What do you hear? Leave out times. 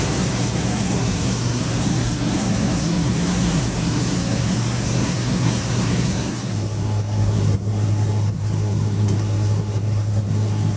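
Cabin noise of a 1960 Cessna 210's six-cylinder piston engine and propeller, a loud steady drone.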